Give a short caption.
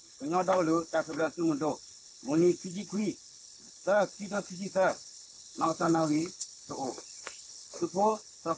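A steady, high-pitched insect chorus, with a man's voice over it chanting in drawn-out, wavering phrases broken by short pauses.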